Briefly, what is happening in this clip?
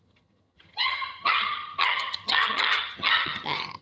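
Shih tzu puppy giving one falling whine.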